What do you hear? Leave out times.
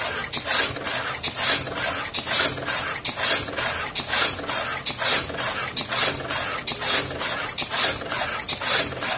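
Automatic reed switch insertion machine cycling.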